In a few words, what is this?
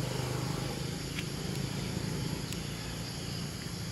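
insects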